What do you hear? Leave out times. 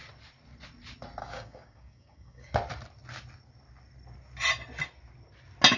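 Metal utensils knocking and scraping against an aluminium cooking pot.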